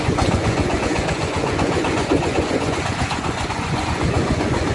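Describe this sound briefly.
The single-cylinder diesel engine of a homemade công nông farm truck running steadily under a load of sand, with a rapid, even knock.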